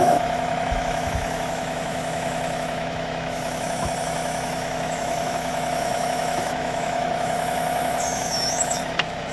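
John Deere 2038R compact tractor's three-cylinder diesel running steadily while its backhoe digs, with a steady tonal hum over the engine. A brief high squeal comes about eight and a half seconds in, followed by a single click.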